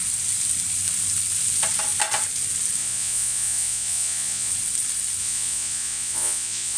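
Freshly added chopped onions sizzling in hot oil in a stainless steel pan, a steady frying hiss. A few short knocks sound about two seconds in and again near the end.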